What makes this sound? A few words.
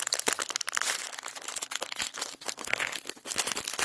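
plastic wrapper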